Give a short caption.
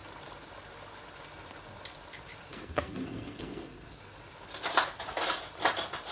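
Curry masala with milk just added, sizzling and bubbling quietly in a large pot on the stove as a soft steady hiss.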